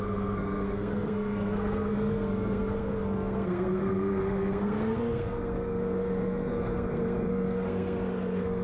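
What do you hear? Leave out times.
Snowmobile engine running at high, fairly steady revs while riding.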